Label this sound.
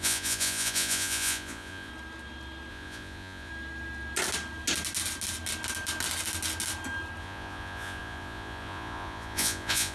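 welder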